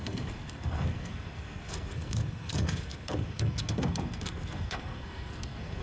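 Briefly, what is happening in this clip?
Irregular knocks, clicks and low thuds of gear and movement on the deck of a fishing boat.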